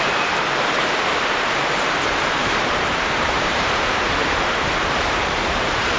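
Steady, even rushing noise with nothing separate standing out.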